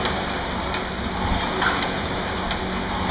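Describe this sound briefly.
Air-resistance rowing machine in use at a hard pace: the fan flywheel gives a steady rushing whoosh that swells with each stroke.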